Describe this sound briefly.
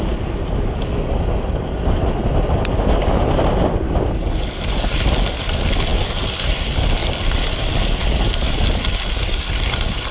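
Wind buffeting the camera microphone while cycling, a steady low rumble without a break.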